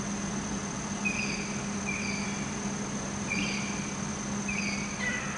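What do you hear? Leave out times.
Outdoor nature ambience.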